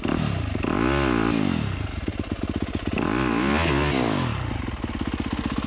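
Dirt bike engine running on a descent, its pitch rising and falling twice, about a half and three and a half seconds in, then settling to a steady low beat near the end.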